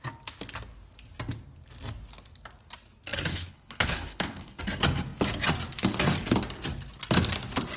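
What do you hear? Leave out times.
Hand tool scraping and chipping crumbling plaster out of a crack, down to the wood lath.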